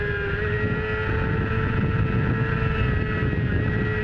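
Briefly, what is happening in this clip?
Honda 600 cc supersport race bike's inline-four engine, heard onboard at high revs.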